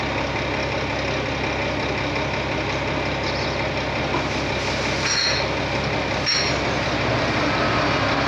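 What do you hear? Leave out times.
Heavy diesel engine running steadily.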